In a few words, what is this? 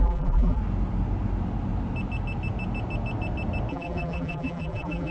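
warning beeper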